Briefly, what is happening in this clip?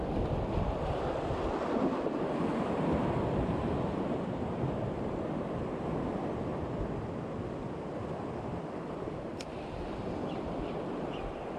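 Steady rushing noise of wind and sea surf, with wind buffeting the microphone and slowly swelling and easing.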